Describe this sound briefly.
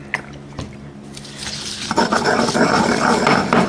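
Stone mortar and pestle (molcajete) crushing garlic cloves with salt and olive oil into a paste.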